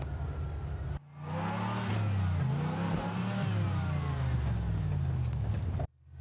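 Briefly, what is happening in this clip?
Toyota 4x4 pickup engines revving hard, pitch rising and falling again and again, as the trucks climb a steep dirt bank. The sound breaks off abruptly several times and picks up again.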